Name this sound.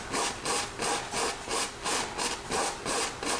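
paintbrush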